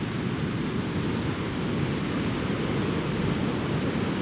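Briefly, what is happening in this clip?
Ocean surf washing onto a beach, with wind buffeting the microphone.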